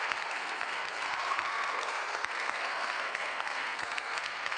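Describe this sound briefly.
Audience applauding.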